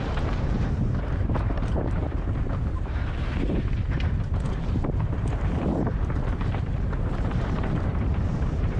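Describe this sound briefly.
Strong wind buffeting a helmet camera's microphone as a mountain bike rolls down a dry, gravelly dirt trail, with frequent knocks and rattles from the tyres and bike over the rough ground.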